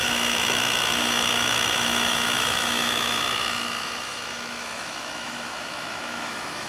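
A Quasar HQ2061FH 6000 BTU window air conditioner (a Panasonic-built unit) running in cool mode, its compressor and fan giving a steady, smooth hum. The compressor is running normally. The sound drops in level about halfway through.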